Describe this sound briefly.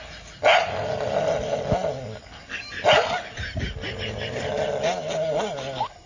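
A dog barking and growling in repeated bouts, each a sharp bark running into a long rasping snarl. It is squaring off with what it takes for another dog, its own reflection in a mirror.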